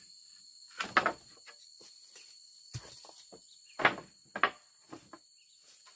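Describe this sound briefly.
Scrap building-timber offcuts knocking and clattering against each other as they are handled, sorted and stacked.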